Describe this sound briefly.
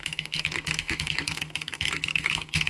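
Fast, continuous two-handed typing on a Kaze TKL custom mechanical keyboard: Ultraglide linear switches, lubed with 205g0 and filmed, in an X-ring-mounted polycarbonate plate, with ABS keycaps. A dense, unbroken run of keystrokes with no pauses.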